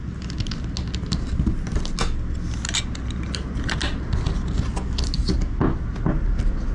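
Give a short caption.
Plastic LEGO bricks and plates being handled: pieces clicking onto a baseplate and clattering against each other, in many separate clicks and short rattling bursts.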